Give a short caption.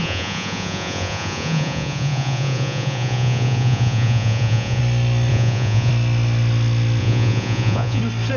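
A compressed-air-powered Motorynka moped prototype's motor running.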